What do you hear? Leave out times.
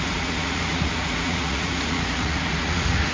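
Steady hiss with a low electrical hum, and a couple of faint low bumps.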